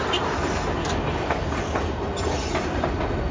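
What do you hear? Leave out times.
Excursion train rolling past with its wheels clattering over the rail joints.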